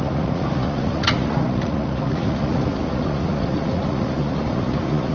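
Steady low rumble of factory machinery running on a ceramics glazing line, with one sharp click about a second in.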